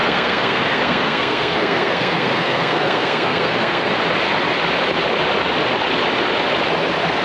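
Small waterfall: creek water rushing steadily over boulders in a slot canyon, a loud, even rushing with no breaks.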